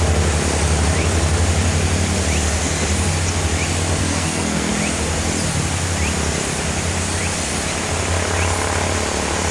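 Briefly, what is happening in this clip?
KiYa 95 track-inspection diesel railcar's engine running with a low hum as it pulls away, fading steadily. Insects chirp in a high, even pulse throughout.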